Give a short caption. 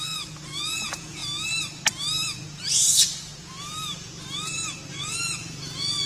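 Baby long-tailed macaque crying.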